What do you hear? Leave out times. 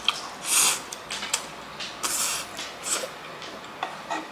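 Close-miked eating of spicy nuclear fire noodles: a short slurp as the noodles go in.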